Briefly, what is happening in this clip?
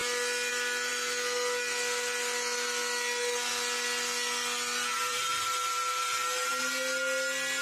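Handheld electric router running steadily as it is fed along the edge of a Corian solid-surface countertop, a high motor whine over the hiss of cutting.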